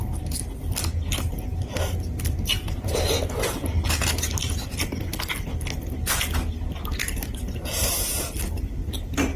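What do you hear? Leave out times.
Close-miked chewing and mouth sounds of eating baked chicken.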